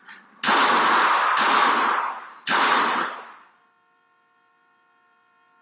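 Three pistol shots in quick succession, each ringing out with a long echo. After the last echo dies away, a distant car horn starts sounding, one steady note held without a break.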